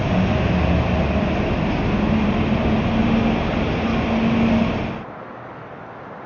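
Loud, steady traffic noise at an airport arrivals curb, with an engine's low hum. About five seconds in it cuts off suddenly to quieter, more distant traffic.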